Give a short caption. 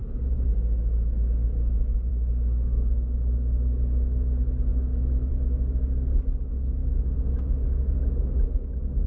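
Open-top Daihatsu Copen Cero S (LA400K) at expressway speed, heard from inside the cabin: a steady, loud low rumble of wind buffeting and road noise. The turbocharged three-cylinder engine hums underneath, and the wind gusts briefly now and then.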